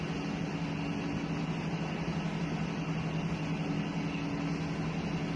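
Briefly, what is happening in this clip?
Tata Hitachi long-reach excavator's diesel engine running steadily while its boom is worked, a constant low drone with no change in pitch.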